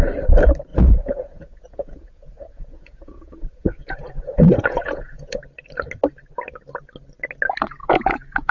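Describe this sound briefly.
Heard underwater: a string of sharp knocks and thumps with bursts of gurgling, churning water, from a spear shaft and a speared fish being handled among river rocks.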